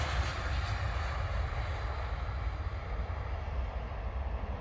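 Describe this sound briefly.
Twin-engine wide-body jet airliner taking off at full thrust.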